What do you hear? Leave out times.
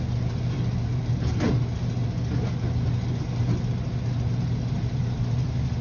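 Industrial exhaust fan running with a steady low hum. Over it, used cat litter is tipped from plastic litter boxes into a plastic trash bag, in bursts of rattling and rustling.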